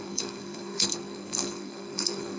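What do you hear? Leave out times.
Close-miked chewing and eating by hand: about ten irregular sharp mouth clicks and smacks.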